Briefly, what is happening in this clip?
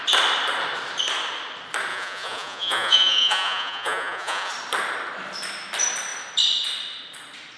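Table tennis ball clicking back and forth off the rubber-faced paddles and the table in two rapid rallies, each hit ringing briefly in the hall.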